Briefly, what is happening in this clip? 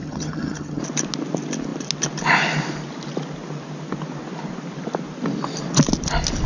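Fishing pliers clicking and scraping against a hook set firmly in a pike's mouth as it is worked free.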